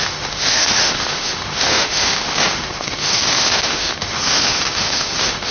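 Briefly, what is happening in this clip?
Tent fabric of a small Splav one-man tent rustling and crinkling in irregular bursts as it is spread out and pitched, with scuffing steps on the forest floor and occasional light clicks and knocks.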